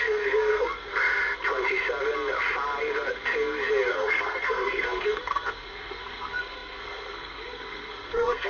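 A radio station's voice received in upper sideband through an HR2510 10-metre transceiver's speaker: narrow, thin speech over steady band hiss. The voice drops out for about two and a half seconds near the end, leaving only hiss, then returns.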